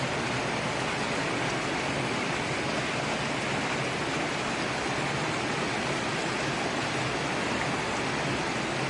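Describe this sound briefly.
Steady rush of water flowing through a concrete stream channel, an even, unbroken noise.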